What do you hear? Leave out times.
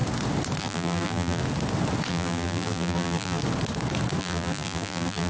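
Fire crackling.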